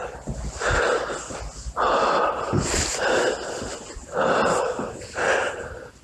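A person breathing heavily close to the microphone, a faint breath roughly every second.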